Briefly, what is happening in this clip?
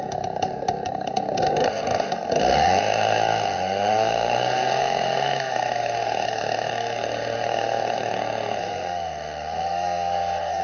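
Chainsaw in an Alaskan mill running at high revs as it rips a slab off an oak stump.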